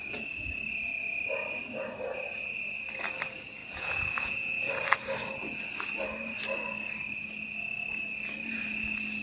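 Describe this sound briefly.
Cricket trilling steadily on one high note, with scattered clicks and rustles of movement over it.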